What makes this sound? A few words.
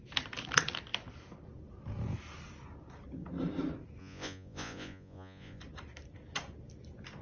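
LEGO bricks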